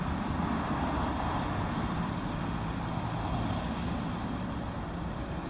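Steady low rumble of a vehicle engine running, swelling slightly about half a second in.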